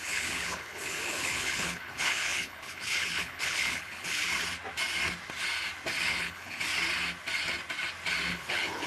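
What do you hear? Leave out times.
Wood lathe spinning a pale wooden cylinder while a hand-held chisel cuts it.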